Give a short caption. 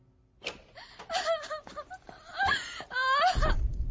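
A woman sobbing and gasping in distress.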